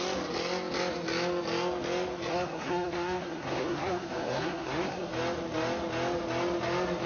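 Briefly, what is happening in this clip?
Chevrolet Chevelle's engine held at high revs in a burnout, its note wavering slightly while the rear tyres spin.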